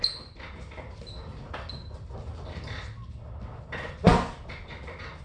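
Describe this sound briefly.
Punches landing on a hanging heavy bag: irregular sharp hits, several hard ones standing out, with short high chirps between them.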